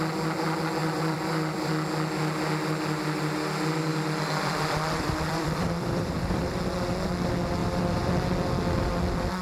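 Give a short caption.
S-500 quadcopter's motors and propellers running steadily, heard close from the camera on board, their pitch shifting a few times.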